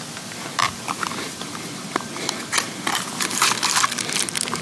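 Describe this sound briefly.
Thin plastic bag crinkling as a folding knife is unwrapped from it, with a few sharp clicks along the way.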